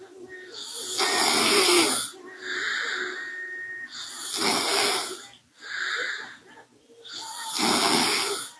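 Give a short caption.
A young woman snoring in her sleep, close up.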